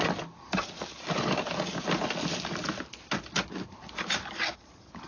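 Craft tools and small things being handled on a table: several sharp clicks and knocks, with rustling between them, as a pair of snips is fetched.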